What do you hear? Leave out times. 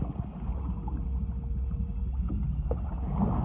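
Small fishing boat's engine idling with a low, steady rumble.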